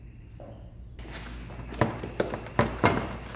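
Air intake duct being worked loose and pulled off the throttle body: rubbing and rustling of the duct, with several sharp knocks and clacks in the second half.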